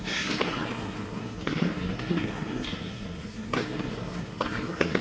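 Scattered knocks and thuds echoing through a large indoor tennis hall, a few irregular sharp hits over a few seconds: tennis balls being struck and bouncing on the courts.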